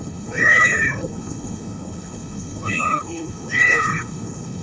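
Stray domestic cat meowing three times, a loud meow about half a second in, a shorter, fainter one around three seconds in and another loud one just after: friendly meows of a cat in a very good mood, rubbing against a person's legs.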